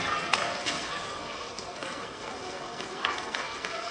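Inline roller hockey in play in a hall: indistinct voices calling out, with a few sharp clacks from sticks and the puck.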